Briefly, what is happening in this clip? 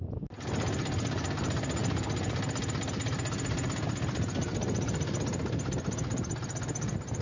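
Tractor engine running steadily as it pulls a seed drill used as a weeder, its tines dragging through the soil between crop rows.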